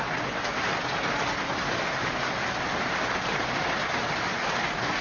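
Heavy rain and hail pelting down, a loud, steady, dense hiss.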